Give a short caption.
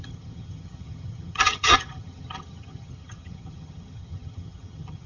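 Small metal ticks and clinks from an Allen key turning and being repositioned on a trike's chain-adjuster bolt.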